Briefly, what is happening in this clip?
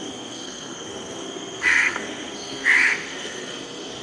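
Chestnut-winged cuckoo giving its loud call.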